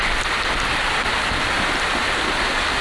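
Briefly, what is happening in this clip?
Creek water running, a steady rush.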